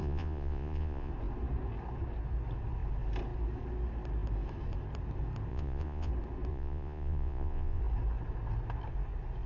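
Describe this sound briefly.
Car engine and road noise heard from inside the cabin through a dashcam: a steady low rumble.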